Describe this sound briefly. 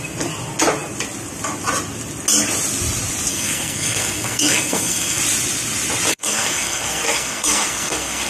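Steel spatula scraping and knocking against a steel kadai while stirring boiled potato pieces and masala frying in a little oil, under a faint sizzle.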